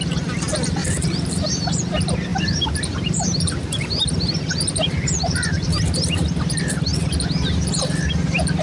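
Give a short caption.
Francolin chicks peeping: faint, scattered short high chirps that keep coming throughout, over a low steady rumble.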